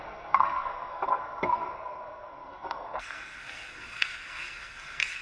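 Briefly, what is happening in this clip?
Ice hockey play: skate blades scraping and carving on the ice, with sharp clacks of sticks and puck.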